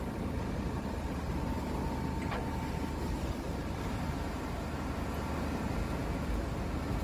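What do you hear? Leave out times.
Tow truck's engine running steadily with a low hum, under a continuous even noise.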